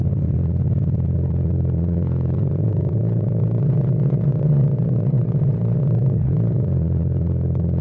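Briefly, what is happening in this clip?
Parallel-twin motorcycle engine under way, its pitch climbing under throttle and dropping back at gear changes or roll-offs several times. The sound is close-up and without wind noise.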